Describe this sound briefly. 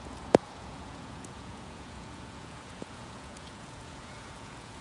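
Steady rain falling as a thunderstorm line arrives, an even hiss throughout.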